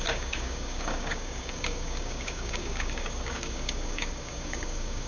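Light, irregular clicks and taps of small wires being fitted into the screw terminals of an alarm voice dialer's circuit board and the board's plastic case being handled. A steady low hum runs underneath.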